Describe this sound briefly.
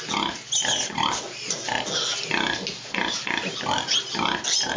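Tamworth cross sows grunting in quick short grunts as their newborn piglets suckle, with the piglets squealing and squeaking over the top.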